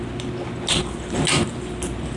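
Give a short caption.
Close-up eating sounds: irregular chewing, crunching and wet mouth clicks as a person eats pork larb with raw fresh vegetables and sticky rice by hand, with a few longer stretches of chewing.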